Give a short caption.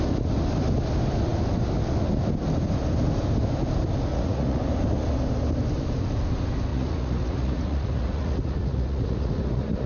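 Steady road and wind noise from a moving car, mostly a low rumble.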